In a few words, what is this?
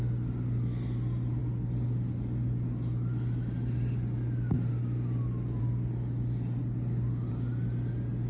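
siren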